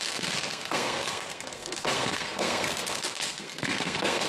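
Aerial fireworks going off: sharp bangs and pops about once a second over the crackle of bursting stars.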